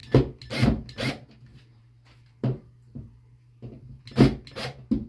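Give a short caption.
Irregular short knocks and clicks as a Hyper Tough cordless drill is worked against a small metal towel-bar bracket on the wall, in scattered clusters, over a low steady hum.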